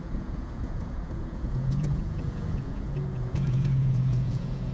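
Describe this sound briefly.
Road noise heard from inside a moving car: a steady low rumble of engine and tyres in city traffic, with a humming drone that comes and goes.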